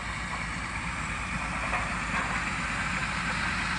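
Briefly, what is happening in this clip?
Diesel engines of a Kobelco SK200 excavator and a loaded log truck running steadily, with several sharp knocks of timber logs striking the load as the excavator works.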